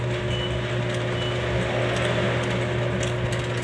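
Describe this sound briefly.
Steady low machine hum, like a small motor running, with a few faint clicks and soft eating noises now and then.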